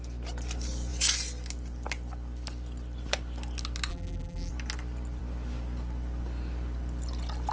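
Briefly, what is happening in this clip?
Ice cubes dropped one by one into a drinking glass, a series of sharp separate clinks.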